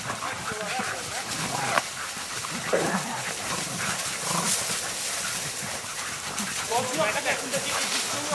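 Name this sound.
dog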